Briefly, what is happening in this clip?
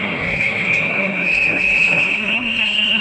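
B-58 Hustler's General Electric J79 turbojet spooling up.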